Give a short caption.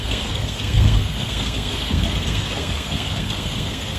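Heavy rain falling in a steady hiss, with low rolling thunder rumbling underneath.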